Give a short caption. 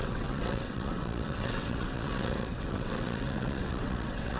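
Ducati DesertX Rally's 937 cc twin-cylinder engine running as the bike is ridden over a rough off-road trail, under a steady, loud rush of noise.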